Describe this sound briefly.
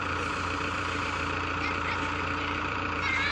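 JCB 3DX backhoe loader's diesel engine running steadily while the backhoe arm is worked.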